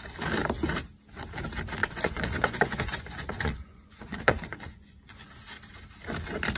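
A rabbit scratching and scraping with its claws at a wooden floor, in quick irregular bursts with short pauses between them.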